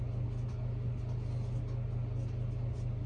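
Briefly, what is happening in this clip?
A steady low hum, with a few faint light ticks here and there.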